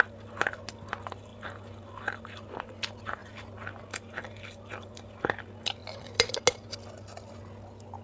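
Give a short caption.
Unglazed terracotta clay pot being bitten and chewed.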